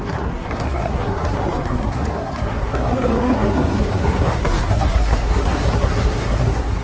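Loud, dense low rumble from a film battle sound mix, with a few short crackles. It swells louder about halfway through.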